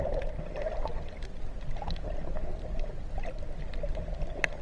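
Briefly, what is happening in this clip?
Underwater sound heard through a GoPro's waterproof housing: muffled water sloshing and gurgling over a low rumble, with scattered faint clicks.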